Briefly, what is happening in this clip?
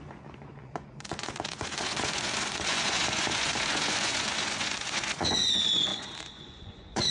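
Consumer fireworks going off: a fast run of crackling pops.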